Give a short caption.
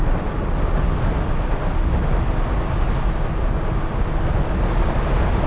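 Wind buffeting the Insta360 X4's built-in microphone, fitted with wind muffs, while riding an e-bike at speed.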